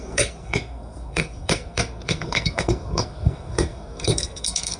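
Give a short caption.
Metal parts of a chain hoist being fitted together by hand: sharp metallic clicks and clacks in irregular runs.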